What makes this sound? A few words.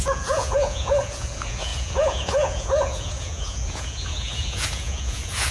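animal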